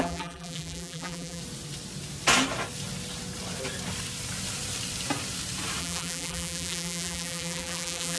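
Fish frying in hot oil: a steady sizzle, with two sharp knocks, about a quarter second in and about two and a half seconds in, and a few lighter clicks.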